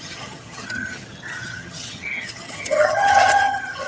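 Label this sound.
rooster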